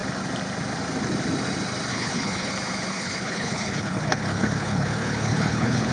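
Engine of a UAZ off-roader on BTR armoured-carrier tyres running under load as the truck churns through deep swamp mud, bellied out and dragging on its axles. The engine note steadies and grows a little louder about four seconds in, with a few short clicks along the way.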